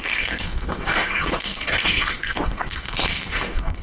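Eggshell crackling and snapping as fingernails pick the cracked shell off a cooked egg, in quick, irregular clicks.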